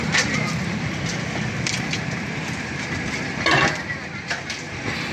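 A few sharp clinks and knocks of serving vessels and glasses being handled, the loudest a little under three and a half seconds in, over steady background noise.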